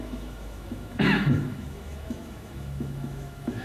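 A man coughs once, abruptly, about a second in, over faint scratching and ticking of a marker on a whiteboard.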